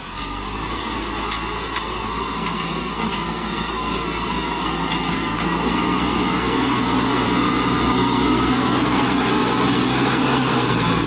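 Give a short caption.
JCB 3DX backhoe loader's diesel engine working under load as the front bucket pushes and carries soil.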